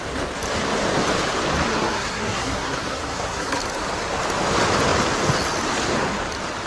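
Sea waves washing against shoreline rocks, swelling and easing, with wind buffeting the microphone.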